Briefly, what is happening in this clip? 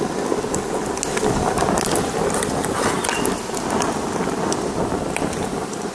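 Fire crackling: irregular sharp pops and snaps over a soft hiss.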